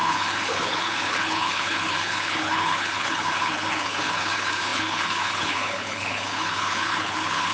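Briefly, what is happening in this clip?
Electric grinding machine running steadily, its motor humming at a constant pitch while it grinds a wet paste.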